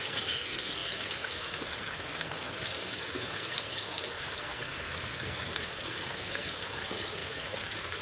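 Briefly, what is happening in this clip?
Shallow rocky stream trickling and running steadily.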